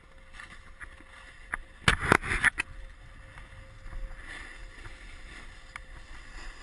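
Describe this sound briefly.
Snowboard sliding and carving down a snow slope: a steady scraping hiss of the board on the snow that swells louder at times.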